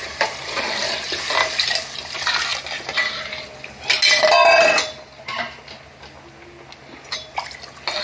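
A metal slotted spoon stirs and scrapes rice in an aluminium pot as water is poured in, with the spoon knocking against the pot. The loudest sound is a metallic clang with ringing about four and a half seconds in. More water is poured near the end.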